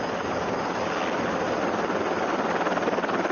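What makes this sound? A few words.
helicopter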